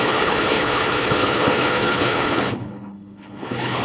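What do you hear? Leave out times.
Electric sewing machine running steadily while stitching dense satin-stitch embroidery.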